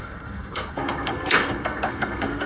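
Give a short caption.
Metal spoon clinking and scraping against a steel bowl and pot as coconut paste is added to the greens, a scattering of light taps.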